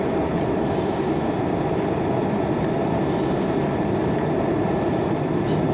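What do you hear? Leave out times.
Jet airliner cabin noise on final approach, heard from a window seat: a steady roar of engines and rushing air, with a faint high steady tone on top.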